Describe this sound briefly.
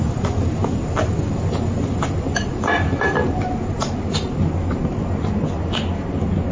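Close-miked eating.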